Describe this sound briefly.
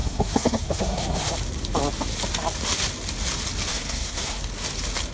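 Chickens clucking.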